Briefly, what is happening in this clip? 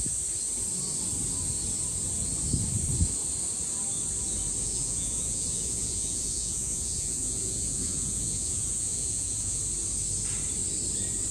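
Steady high-pitched chorus of summer cicadas.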